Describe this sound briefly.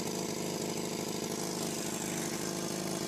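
Honda CM400's air-cooled parallel-twin engine idling steadily.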